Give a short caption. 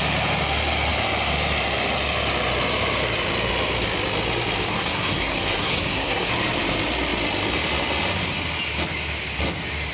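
Turbocharged 640-cubic-inch diesel of a John Deere 6030 Pro Farm pulling tractor running flat out under load while dragging the weight sled, loud with a strong high-pitched turbo whine.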